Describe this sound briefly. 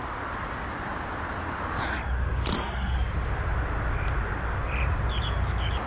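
Steady low rumble of road traffic noise.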